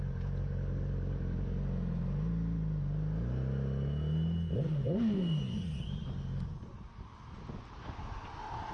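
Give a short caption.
Motorcycle engine running at highway speed under heavy wind rush.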